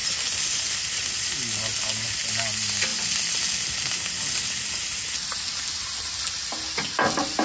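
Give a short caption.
Food sizzling and frying in a pan on a camp stove, a steady hiss.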